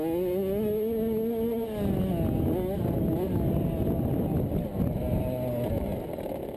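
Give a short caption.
Kawasaki KX65 two-stroke motocross bike engine, heard on board at race pace: its pitch climbs and drops over and over as the rider accelerates, shifts and backs off for corners.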